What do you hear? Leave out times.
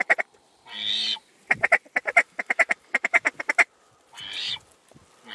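Duck call imitating a hen mallard, blown close by.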